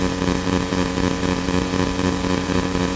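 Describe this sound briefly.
Steady electrical buzz with several fixed tones and a hiss underneath, picked up on the recording, which the uploader takes for radio transmitter interference.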